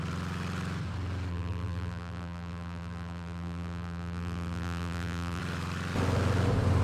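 Air-cooled flat-four engine of a 1997 Mexican-built, fuel-injected VW Beetle running steadily on the road, heard from inside the car as a low drone. It jumps louder about six seconds in.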